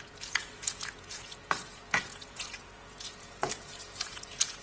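Black plastic slotted spoon stirring a thick minced chicken and bacon mixture in cream in a nonstick frying pan: soft wet squelches with scattered small clicks and pops, irregularly spaced, over a faint steady hiss.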